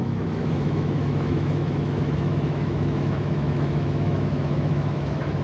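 Indesit IDC8T3 condenser tumble dryer running steadily just after being switched on at the timer dial: the drum motor and fan hum with a steady low tone.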